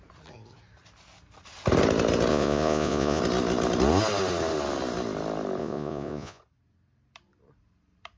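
Two-stroke chainsaw engine catching suddenly about one and a half seconds in, running loud for about four and a half seconds with a rev partway through, then cutting out abruptly. It fires on fuel primed into it, its fuel system not yet cleaned.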